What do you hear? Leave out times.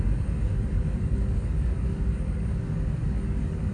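Steady low rumble of jet engines and the taxiing airliner, heard inside the cabin, with a faint steady hum.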